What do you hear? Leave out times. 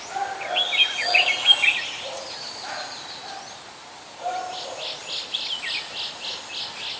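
Red-whiskered bulbuls calling in short, chirpy phrases.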